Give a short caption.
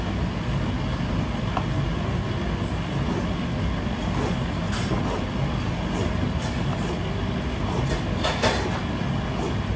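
Steady low mechanical rumble of background machinery in a working kitchen, with a few light clicks and taps scattered through it as food and a knife are handled.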